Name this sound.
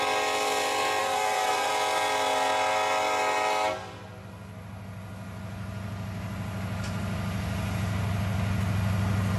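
train horn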